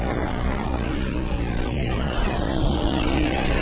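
Steady wash of city traffic noise from cars on rain-soaked roads, with a low rumble underneath.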